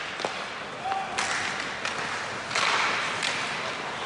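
Ice hockey play in a rink: a handful of sharp stick-and-puck knocks over steady rink noise.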